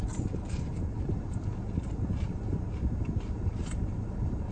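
Eating sounds, a few short crisp crunches and mouth clicks from chewing fried chicken strips, over a steady low rumble.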